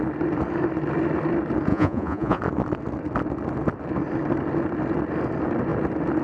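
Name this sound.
wind noise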